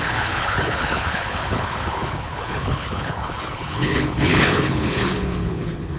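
Pickup truck's engine revving hard as it spins its rear tyres in a burnout, with the loudest burst of engine and tyre noise about four seconds in.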